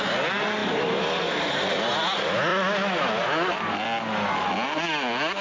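Two-stroke motocross bikes racing, their engines revving up and falling back repeatedly as they take the track, with more than one bike heard at once.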